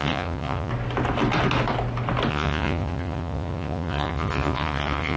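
Typing on a computer keyboard: quick, irregular runs of keystrokes with brief pauses between them, fairly quiet.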